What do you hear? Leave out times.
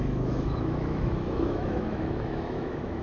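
Motor scooter engine running steadily, a low continuous drone.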